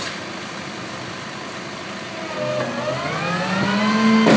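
Small rear-loader garbage truck's engine speeding up, its pitch rising through the second half, with one loud bang near the end.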